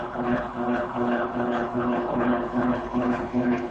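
A low steady hum with faint background noise: room tone between spoken sentences.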